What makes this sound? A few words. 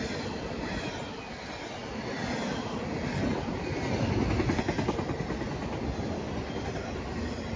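freight train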